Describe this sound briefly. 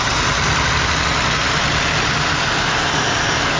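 Vacuum cleaner running steadily, its suction driving a LEGO six-cylinder radial vacuum engine: a loud, even rush of air over a low mechanical hum.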